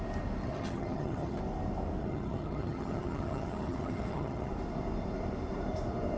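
Bombardier B-series electric multiple-unit train running between stations, heard from inside the car: a steady rumble of wheels on the rails with a couple of faint clicks.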